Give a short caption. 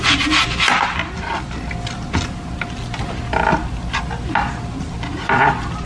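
Chef's knife cutting through a whole onion and knocking on the cutting board.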